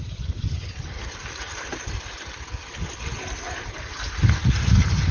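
Bicycle tyres rolling through wet slush and snow, a steady hissing swish, with a low rumble on the microphone that grows louder about four seconds in.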